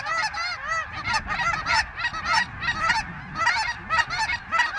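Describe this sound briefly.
A huge flock of geese calling overhead: a dense, unbroken chorus of many overlapping honks.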